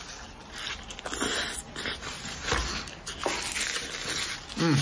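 A man chewing a crispy fish taco, with soft crunching and mouth noises and a thump a little under three seconds in. Near the end, a short voiced sound falling in pitch is the loudest thing.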